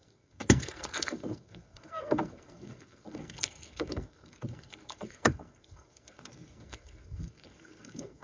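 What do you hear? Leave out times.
A gill net being hauled in by hand over the side of a small boat: irregular knocks and clatter against the hull, with water sloshing and the mesh rustling.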